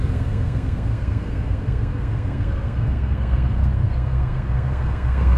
Someone singing opera and street traffic
Barcelona, Spain